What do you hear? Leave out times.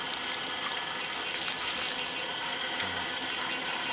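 Water running steadily from a garden hose and splashing over a person's shoulders and back onto the ground, with a few faint knocks.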